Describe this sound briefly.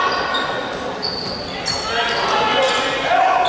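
Basketball game sounds echoing in an arena hall: a ball bouncing on the court and players' and spectators' voices.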